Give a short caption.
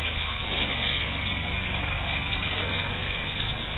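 A dog nosing and licking at a torn plastic sour cream packet: faint soft wet clicks and crinkles over a steady low rumble.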